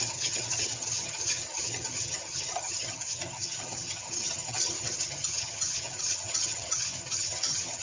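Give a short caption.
Wire balloon whisk beating egg, oil and sugar in a stainless steel bowl: a fast, continuous rattle of wires clinking and scraping against the metal.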